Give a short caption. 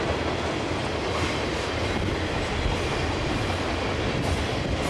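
Railroad cars of a CSX military train rolling past, with a steady rumble and wheels clicking over rail joints.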